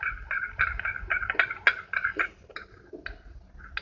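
Metal spoon stirring sugar and salt into lemon juice in a plastic bowl: a quick run of scrapes and light clicks against the bowl, thinning out to a few scattered taps after about two and a half seconds.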